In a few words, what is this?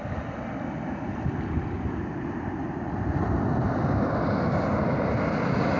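ocean surf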